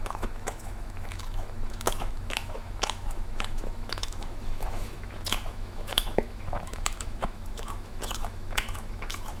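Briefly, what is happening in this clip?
Close-miked mouth sounds of a person chewing a crisp baked dessert, with many small, irregular crunchy clicks.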